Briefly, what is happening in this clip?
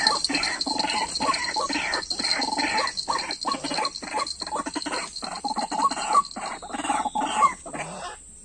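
White-breasted waterhen calls.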